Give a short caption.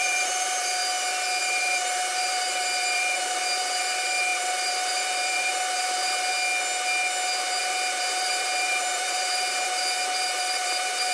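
CNC router spindle running at speed as its bit engraves grooves in a wooden panel: a steady whine of several high tones over the hiss of the cut.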